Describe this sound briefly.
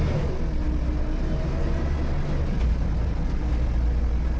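2002 Volvo B7RLE bus's inline-six diesel engine, heard from the rear of the cabin while driving, a deep steady rumble whose pitch rises and falls several times as the bus speeds up and slows through the gears.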